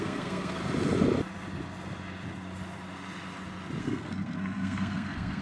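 Kubota DC-70Plus rice combine harvester's diesel engine running steadily under harvesting load, a constant low hum with mechanical clatter over it. It is louder for the first second and a half, then drops off abruptly and builds again near the end.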